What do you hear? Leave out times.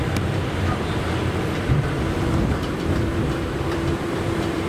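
KTM-31 (71-631) tram running along its track, heard from inside the driver's cab: a steady rumble of wheels and running gear with a constant hum.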